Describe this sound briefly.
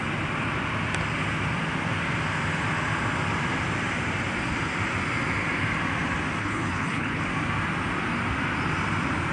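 Boeing 737-800 jet engines.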